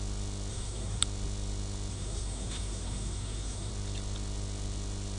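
Steady electrical hum and hiss from the recording setup, with one short click about a second in and a couple of fainter ticks a little later.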